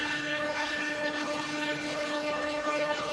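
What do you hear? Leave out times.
6090 CNC router spindle running at speed as a round-nosed bit cuts a groove into a pine board: a steady whine of many high tones over the noise of the cut.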